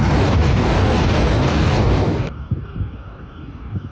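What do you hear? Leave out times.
Shinkansen bullet trains, among them a green-and-pink E5 series, passing through a station at high speed: a loud rushing roar of air and wheels that swells as each train goes by. The sound is made of several separate passes spliced together, and two of them cut off abruptly.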